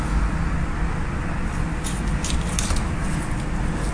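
Sushi knife cutting sinew away from a raw tuna loin on a wooden cutting board, with a handful of light clicks in the second half over a steady low room rumble.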